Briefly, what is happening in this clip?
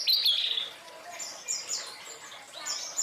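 Tledekan songbird singing.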